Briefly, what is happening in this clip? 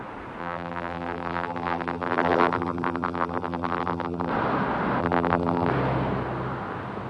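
Street traffic.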